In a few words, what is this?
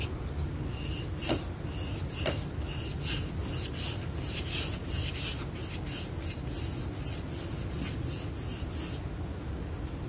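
paintbrush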